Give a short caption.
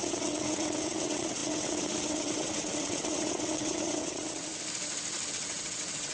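Gas-fired Accucraft AC-12 Gauge 1 live-steam locomotive under steam and running its valve gear on a test stand: a steady hiss of steam and mechanical running noise.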